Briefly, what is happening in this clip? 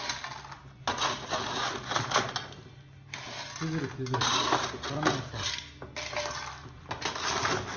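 Crushed stone being scraped with a metal scoop along a steel quartering cross and tabletop, gravel rattling and grinding against the metal, as a sample is split by quartering.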